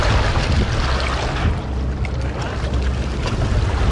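Wind buffeting an action camera's microphone: a steady low rumble, with a brief burst of higher rushing noise at the start.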